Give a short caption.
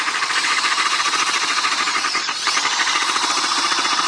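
Cordless drill running at speed with a steady high whine, drilling out the stripped head of a button-head bolt on a motorcycle handlebar.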